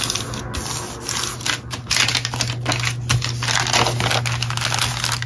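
Coffee-dyed paper sheets rustling and crinkling as they are folded and smoothed by hand, in irregular soft crackles.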